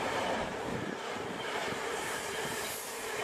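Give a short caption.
A container freight train runs past at speed with wheels clattering over the rail joints.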